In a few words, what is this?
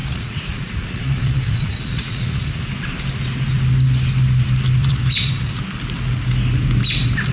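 birds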